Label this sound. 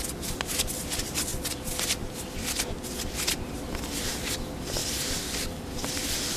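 lens tapping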